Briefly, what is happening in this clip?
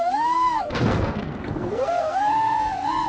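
A Diatone Roma F5 5-inch FPV quadcopter's motors and propellers whine, heard from the camera on board.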